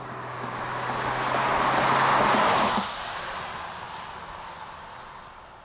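A car passing by: a rushing sound with a low engine hum swells to a peak about two seconds in, drops off sharply, then fades away.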